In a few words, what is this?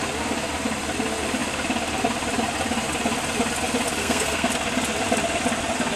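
engine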